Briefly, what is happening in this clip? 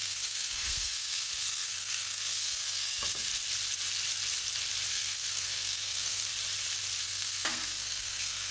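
Chopped onions frying in hot oil on a high flame, with a steady sizzle, while a spatula stirs them around the pan.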